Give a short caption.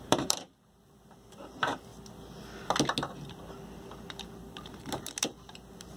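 Automatic wire strippers clicking and snapping as they clamp and strip silicone-insulated wire: irregular sharp clicks, some in quick clusters.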